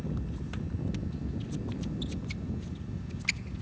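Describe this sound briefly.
Tennis rally on an outdoor hard court: sharp pops of the ball off racket strings and bounces.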